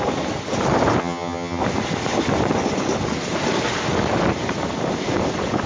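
Passenger train running at speed, heard from the side of a coach: a steady rumble and rattle of wheels on the rails, mixed with wind buffeting the microphone.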